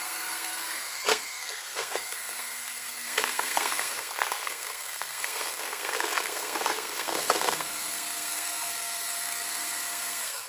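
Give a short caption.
Small Lego electric motors of a BuWizz-driven RC excavator model whining steadily as the arm and bucket work, the pitch shifting as motors stop and start.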